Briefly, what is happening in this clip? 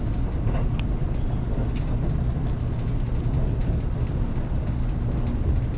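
Limited express train running at speed, heard from inside the carriage: a steady low rumble of wheels and running gear on the rails, with a few sharper knocks from the track along the way.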